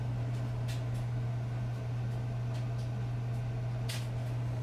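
A loud, steady low hum, with a few faint clicks scattered through it.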